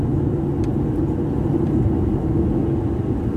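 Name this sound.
car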